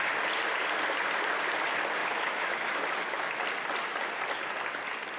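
Audience applauding steadily, starting to die down near the end.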